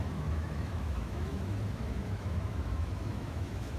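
Steady rushing outdoor noise with faint distant voices.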